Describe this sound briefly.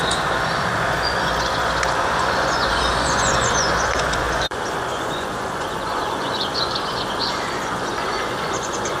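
Small garden birds chirping and twittering in short scattered calls over steady outdoor background noise, with a few sharp clicks.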